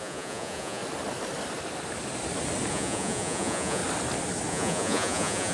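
Mountain stream water rushing over rocks, a steady hiss that grows louder over the first few seconds and then holds.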